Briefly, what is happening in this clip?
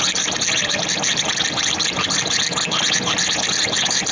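Air hissing out of an open vent valve on a hot water system's pump pipework, the sign of a system heavily air-locked.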